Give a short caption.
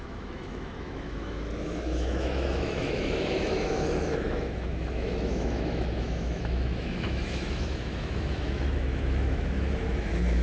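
Road traffic on a busy city avenue: cars and a city bus going by.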